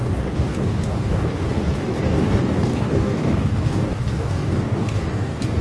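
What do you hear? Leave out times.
Steady rain falling.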